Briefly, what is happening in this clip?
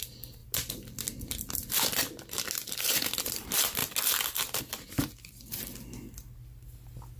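Foil wrapper of an NBA Hoops trading-card pack being torn open and crinkled by hand.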